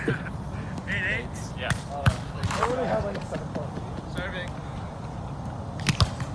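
A volleyball being struck by players' hands and forearms: one sharp hit about two seconds in and two quick hits near the end, over faint distant voices.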